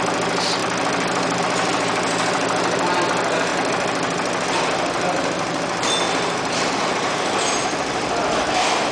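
High-speed cord knitting machine running at speed: a steady, dense mechanical clatter over a hum, with a few brief sharper clicks in the second half.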